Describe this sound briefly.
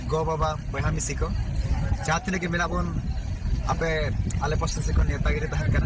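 A man talking over a heavy, uneven low rumble of wind buffeting the microphone.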